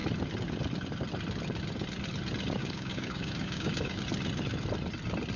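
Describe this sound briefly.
1975 Chevrolet C65 grain truck's 366 cubic-inch gasoline V8 idling steadily.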